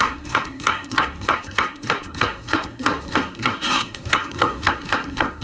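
Knife slicing a cucumber into rounds on a bamboo chopping board, the blade knocking the board about three times a second, with a brief break about three and a half seconds in.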